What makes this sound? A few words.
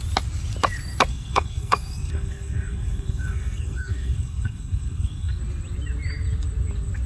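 birds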